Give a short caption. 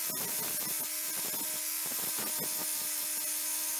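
Power tool running a polishing buff against a steel knife blade: a steady motor whine under a loud, hissing rub of the buff on the metal.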